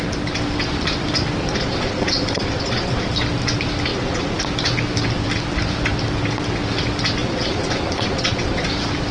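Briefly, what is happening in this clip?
Orange tabby cat eating from a food bowl: faint, steady crunching chews made of many small clicks.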